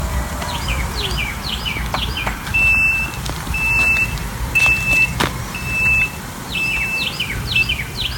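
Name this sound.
scooter beeper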